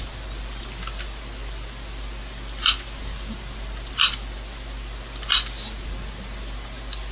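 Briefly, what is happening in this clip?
Computer mouse buttons clicking.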